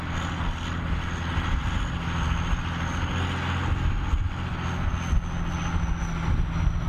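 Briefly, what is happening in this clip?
Diesel tractor engines working hard under load as they pull ploughs through stubble.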